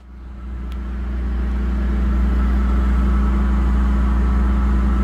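An engine running steadily at a constant speed, a low, even drone that fades in over the first second or two.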